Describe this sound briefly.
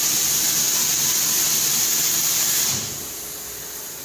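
EASTINO sinkerless double jersey interlock circular knitting machine running.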